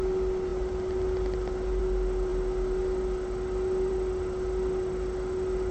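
A single steady pure tone held unchanged, over a faint low rumble.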